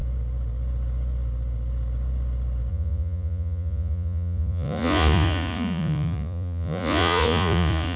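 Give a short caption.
Ferrari GTC4Lusso T twin-turbo V8 through an IPE valved exhaust with high-flow cats and an X-pipe. It fires with a loud flare and settles to a steady idle.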